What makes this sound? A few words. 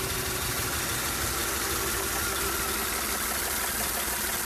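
car engine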